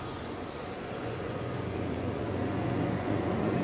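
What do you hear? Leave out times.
1922 Ford Model T's four-cylinder side-valve engine running steadily.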